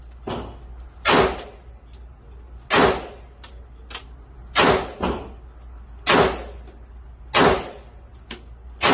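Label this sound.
pistol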